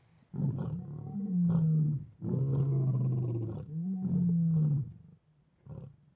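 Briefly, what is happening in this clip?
Lions roaring.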